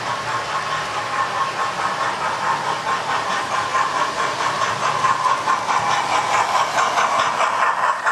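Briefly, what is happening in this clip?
Model railway trains running on the track: a steady electric motor whine with rapid clicking of wheels over rail joints.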